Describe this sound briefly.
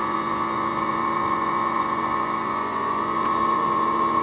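Yamaha Grizzly 550 ATV's single-cylinder engine running under way at road speed, with a steady high whine over the engine note.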